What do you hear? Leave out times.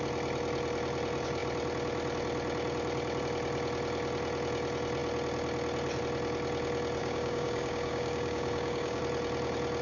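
Diesel injection pump test bench driving a four-cylinder 4JB1 inline injection pump: a steady mechanical run with a constant whine, as the pump delivers fuel into the bench's measuring glasses.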